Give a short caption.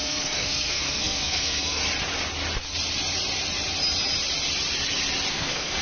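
3 kW fiber laser tube cutter cutting a metal pipe.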